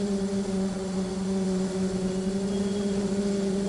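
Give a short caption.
FPV quadcopter's electric motors and propellers humming at a steady pitch, heard from the onboard camera, with a slight waver in pitch as the craft flies low and level.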